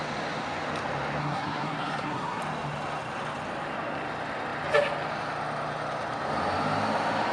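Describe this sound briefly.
A fire engine's Detroit Diesel 6V92 two-stroke V6 runs steadily as the truck pulls out.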